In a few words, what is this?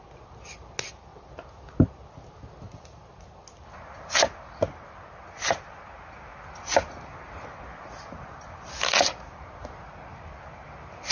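pouring water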